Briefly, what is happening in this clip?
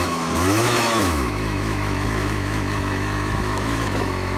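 Yamaha RX-100's two-stroke single-cylinder engine running under way on a rough dirt track. Its revs climb and drop several times as the throttle is opened and shut, with steadier running between.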